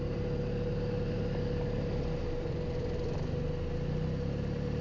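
Honda Civic's D15 four-cylinder engine idling steadily, heard close up in the engine bay, with a steady whine over the low engine sound.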